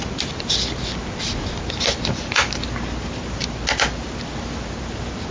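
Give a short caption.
Irregular sharp plastic clicks and brief light scrapes as a Nokia N97 mobile phone's battery and SIM card compartment is handled by hand, with its back plate off. The clicks come singly at uneven gaps.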